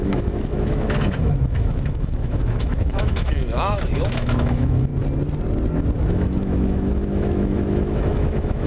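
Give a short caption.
Rally car's engine heard from inside the cabin, driven hard on a snowy special stage, its revs rising and falling repeatedly through the gears over steady road and snow noise.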